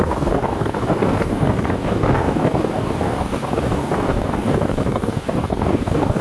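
Motorcycle riding at around 20–30 mph: steady wind rumble buffeting the camera microphone, with the engine running underneath.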